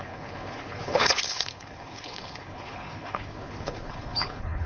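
Car tyre rolling over and crushing a foil-lidded plastic cup of cream and a bar of soap: a sharp crunch about a second in as the cup bursts, then a few faint crackles. A low rumble starts near the end.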